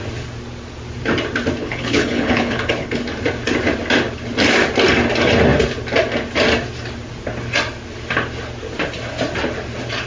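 Rummaging through bathroom storage: small objects clicking and clattering, with the loudest knocks about four and a half seconds in.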